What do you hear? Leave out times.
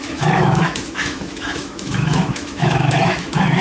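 A dog giving five short, loud, deep vocal bursts.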